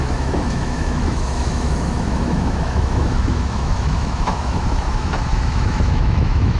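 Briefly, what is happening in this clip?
Heavy diesel truck engines running with a steady low rumble.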